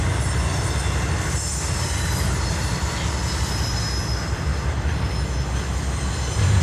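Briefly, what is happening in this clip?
Norfolk Southern GE diesel freight locomotives rumbling past.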